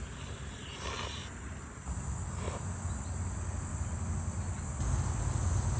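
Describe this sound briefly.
A steady, high-pitched chorus of insects trilling in summer woodland, with a few faint chirps.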